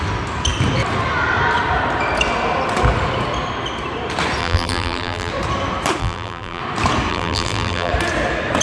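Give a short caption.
Badminton play in a large sports hall: repeated sharp racket strikes on shuttlecocks, with players' voices calling out over the hall's background chatter.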